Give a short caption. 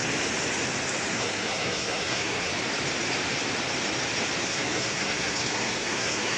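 Mountain waterfall rushing steadily over boulders: an even, unbroken hiss of white water.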